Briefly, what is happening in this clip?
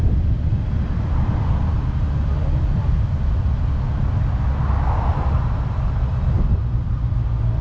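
Honda CBR650F's inline-four engine running steadily while the bike is ridden, with wind noise on the microphone.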